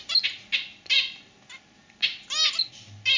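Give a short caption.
Zebra finch calling.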